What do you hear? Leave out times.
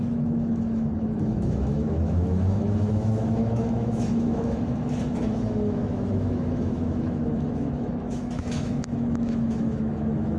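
Inside a ZiU-682V-012 trolleybus on the move. The traction motor's whine rises and falls in pitch as the trolleybus speeds up and slows down, over a steady hum and low road rumble, with occasional rattles and knocks.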